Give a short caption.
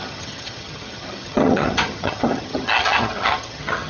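Metal gazebo frame beams being handled and fitted together: scattered clanks, taps and rattles of metal parts, about a dozen sharp knocks at uneven intervals.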